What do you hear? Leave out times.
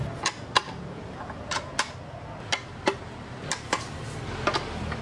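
Socket wrench on a long extension tightening the motorcycle fuel tank's 10 mm bolts.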